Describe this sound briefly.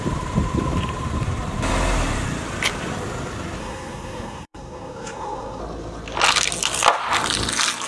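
Car tyre rolling over and crushing piles of crunchy snacks.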